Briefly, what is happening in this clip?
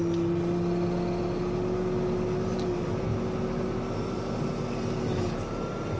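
Backhoe loader's diesel engine running steadily while the hydraulic digging arm swings and lowers, heard from inside the cab.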